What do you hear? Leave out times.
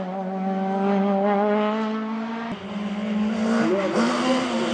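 Racing car engines at full throttle, a succession of cars passing.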